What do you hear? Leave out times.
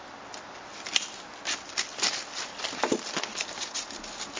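Bonsai pruning scissors snipping twigs of a Lebanon cedar.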